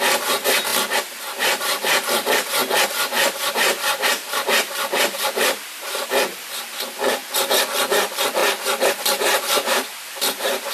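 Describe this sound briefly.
Hand saw cutting with quick, steady back-and-forth strokes, stopping briefly a few times.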